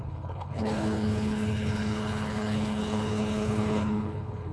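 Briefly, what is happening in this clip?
Wood-Mizer LT15 portable band sawmill running, its engine humming steadily throughout.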